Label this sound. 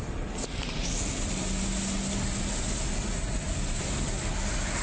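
car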